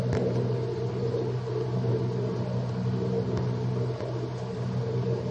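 Steady low background hum, with a faint click about half a second in and another near the end.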